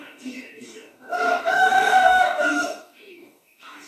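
A rooster crowing once: a single long call starting just over a second in and lasting nearly two seconds.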